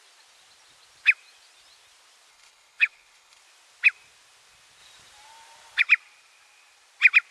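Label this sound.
curlew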